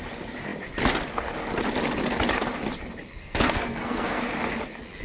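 Mountain bike tyres rolling and rattling down a rocky dirt trail, with a few sharp knocks as the bike drops over rock ledges.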